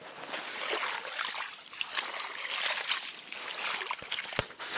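Water splashing and trickling in a plastic-lined azolla pond as the azolla is harvested from it, with two sharp clicks a little past four seconds in.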